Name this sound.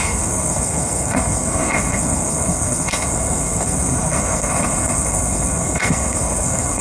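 twig snapping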